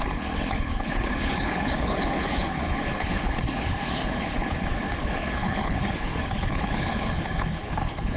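Honda XR650R single-cylinder four-stroke dirt bike engine running while riding over slickrock, with wind rumbling on the microphone and occasional short knocks from the bumps.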